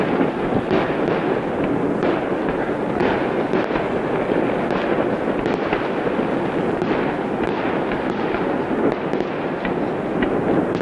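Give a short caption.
Aerial fireworks going off in quick succession: a steady, dense crackle with many sharp pops and bangs throughout.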